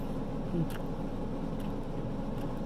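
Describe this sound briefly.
A person chewing pizza close to the microphone: scattered small wet mouth clicks over a steady low hum.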